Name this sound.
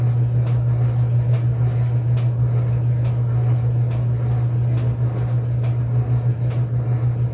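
washing machine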